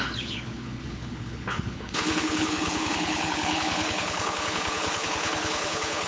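Belt-driven maize crusher running: a steady hum with a few short chirps, then about two seconds in the sound cuts abruptly to louder, rapid low pulsing under a hiss as the machine runs up close.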